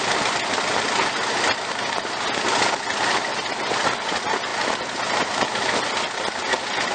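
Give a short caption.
Class 20 diesel locomotive running along the line, its English Electric V8 engine working steadily together with the noise of the wheels on the rails, heard from beside the cab. A steady mix of engine and running noise with frequent small knocks and no break.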